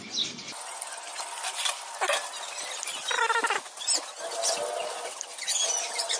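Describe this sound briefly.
Handling of an engine valve in a motorcycle cylinder head as it is set into its seat with grinding compound for valve lapping.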